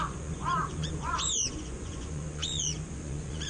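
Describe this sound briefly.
Wild birds calling: a run of four evenly spaced, arching calls.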